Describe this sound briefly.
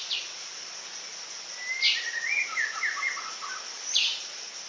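Forest ambience.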